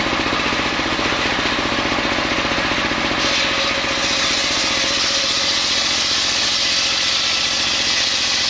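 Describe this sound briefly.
Homemade engine-driven circular table saw running steadily, ripping coconut-palm logs lengthwise.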